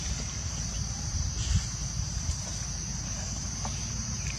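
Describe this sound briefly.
A steady, high-pitched drone of insects, with a low rumble underneath and a few faint ticks.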